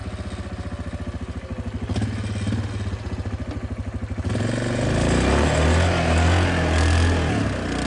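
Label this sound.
ATV engine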